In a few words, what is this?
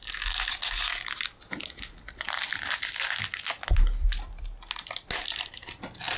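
card pack wrapper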